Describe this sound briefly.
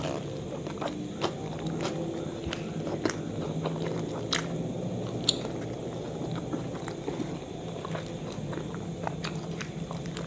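Close-miked eating of a burger: bites and steady chewing with many small wet mouth clicks.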